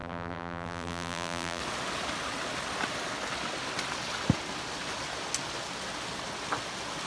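Steady rush of a small creek flowing over rock, with a few light clicks between about two and a half and six and a half seconds in.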